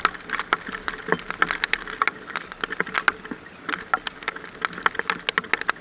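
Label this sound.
hail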